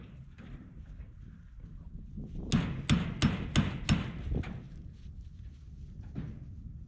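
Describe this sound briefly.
A hammer striking the wooden frame of a rabbit tractor.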